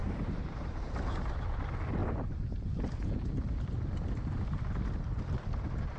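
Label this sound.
wind noise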